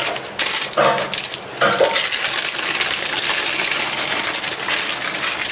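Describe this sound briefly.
Thin butter-paper sheets rustling and crinkling under the hands as cashew dough is pressed flat between them and the top sheet is peeled back.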